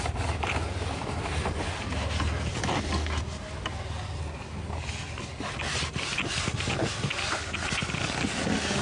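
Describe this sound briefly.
Foam sponge rubbed over a car's plastic dashboard and trim to spread dashboard polish, faint scuffing with light taps and clicks over a steady low background hum.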